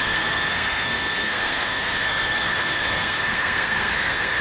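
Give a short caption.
Rotary hammer drilling into a concrete block with an SDS bit: a brief burst.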